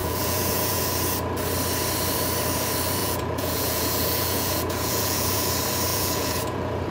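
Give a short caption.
Airbrush spraying paint in a steady hiss, the air cutting off briefly several times as the trigger is let off.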